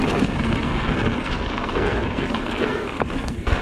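Mountain bike descending a dirt trail at speed: a steady rush of wind on the microphone and tyre noise, with the bike rattling over the ground and a couple of sharp knocks near the end.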